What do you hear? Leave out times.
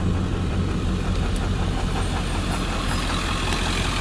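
A 1997 Ford F-250's 7.3-litre diesel engine running at low speed, heard from inside the cab as a steady low drone, with a few light clicks over it.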